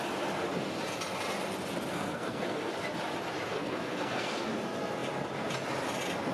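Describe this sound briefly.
Covered grain hopper wagons of a freight train rolling past close by: a loud, steady rumble and clatter of steel wheels on the rails.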